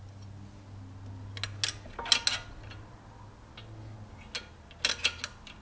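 Sharp metal clicks and clinks of a brake pad and its shim being handled and fitted into a car's front brake caliper, in two short clusters, about two seconds in and again about five seconds in, over a steady low hum.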